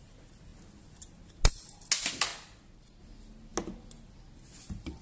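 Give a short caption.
Small metallic clicks and scrapes of a tool working parts inside a stripped Jericho 941 FB pistol frame.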